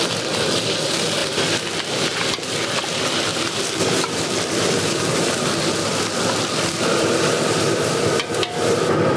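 Diced pork and onion sizzling in hot oil in a steel wok, stirred with a metal ladle that scrapes and knocks against the wok, with a few sharper clacks near the end.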